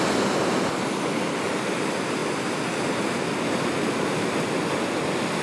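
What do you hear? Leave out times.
Sea waves washing onto a beach.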